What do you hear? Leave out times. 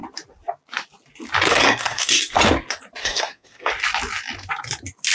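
Softbox's white fabric diffuser being handled: irregular rustling and crinkling of the cloth, with a number of sharp snaps and clicks.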